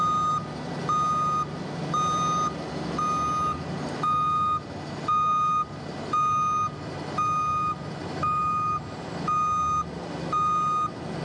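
Backup alarm on a Mud Dog 1200 hydro excavator truck beeping steadily, about one half-second beep per second, sounding because the tailgate is in motion. Underneath is a steady low hum from the truck.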